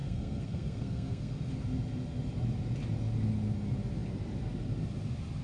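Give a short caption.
Onboard a Kawasaki Heavy Industries C151 metro car, its GTO-VVVF traction inverter whining at one steady pitch while the train slows into the station.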